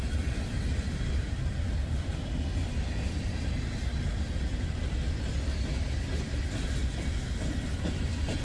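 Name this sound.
freight train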